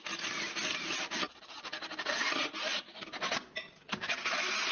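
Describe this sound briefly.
Wooden stair-railing parts being cut, fitted and fastened: a string of knocks, scrapes and rubbing.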